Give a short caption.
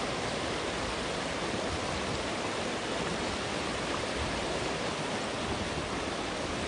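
Shallow mountain river running fast over a stony bed.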